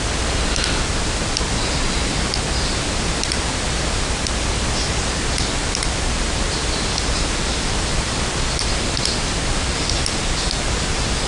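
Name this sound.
computer mouse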